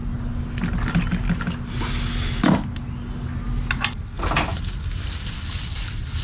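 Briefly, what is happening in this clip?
Plastic sheeting crinkling and rustling as a raw whole pig on a spit is handled and turned over on it.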